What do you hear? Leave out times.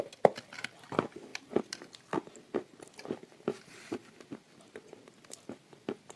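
Close-up biting and chewing of a hard, crunchy chunk of edible clay spread with paste: sharp crunches and snaps come in spells, with a couple of quieter pauses between them.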